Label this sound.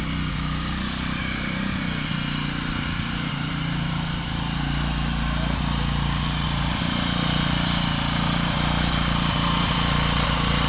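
engine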